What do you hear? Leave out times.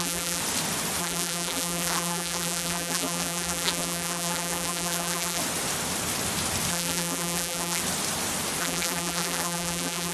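Steady rain: an even, high hiss of falling drops with faint fine patter, holding at the same level throughout.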